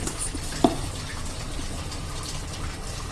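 Uttapam batter sizzling steadily on a hot tawa as it is poured, with a single knock about half a second in.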